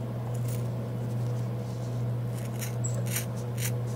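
Scissors cutting through a nylon dog collar strap: a few short crisp snips about half a second apart, starting a little past halfway, over a steady low hum.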